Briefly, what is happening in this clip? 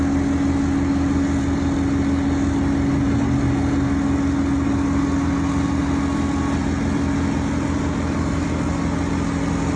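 Diesel engine of a John Deere wheel loader and its front-mounted snowblower running steadily under load, the blower cutting into a snowbank and throwing snow.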